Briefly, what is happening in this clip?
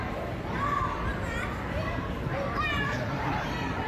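Many children shouting and laughing together while playing in an inflatable bounce house: a steady din of overlapping young voices.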